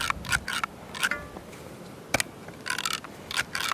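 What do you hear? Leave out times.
Manual caulk gun being squeezed over and over: faint runs of quick clicks as the trigger ratchets the plunger rod forward, with pauses between runs, pushing seam sealer into the pipe-boot flashing. The gun is new and stiff, so it takes many squeezes.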